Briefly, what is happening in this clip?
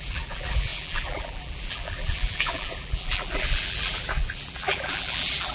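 An insect chirping steadily in the paddy field.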